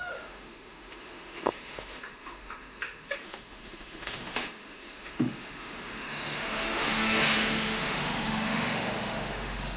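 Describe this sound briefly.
Pet rose-ringed parakeet chattering in short squawks and calls, with a couple of held whistled notes, as it mimics sounds on its own.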